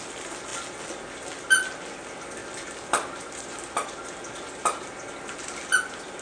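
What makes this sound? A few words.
squeaky toy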